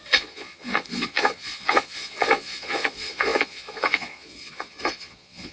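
Thin wooden rolling pin knocking and rubbing on a wooden bread board as flatbread dough is rolled out, in short strokes about two a second. At the very start a rooster's crow trails off.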